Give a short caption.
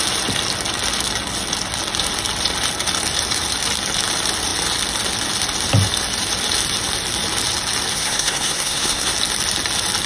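Beaten eggs sizzling steadily in a hot cast-iron skillet, with a few light knocks.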